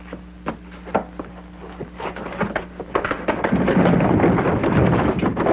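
Things tumbling off a cluttered closet shelf: a few scattered knocks, then a quickening run of knocks that builds, about three and a half seconds in, into a long, loud clattering crash.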